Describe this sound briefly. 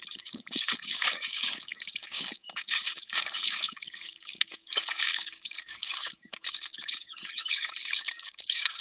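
Clothes being hand-washed in a plastic basin of soapy water: irregular sloshing and swishing as the fabric is worked, with water splashing and dripping into a bucket as pieces are wrung out.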